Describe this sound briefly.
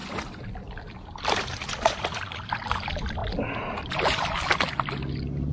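Water splashing and sloshing around a kayak as a hooked fish is fought to the boat, in several noisy bursts.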